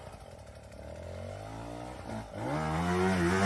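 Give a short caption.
Dirt bike engine revving up and down in repeated bursts as the bike is ridden up over rocks.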